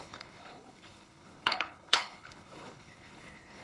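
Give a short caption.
Sharp metallic clicks and knocks of a torque wrench on a scooter engine's cylinder head bolts, checking that they are tightened correctly.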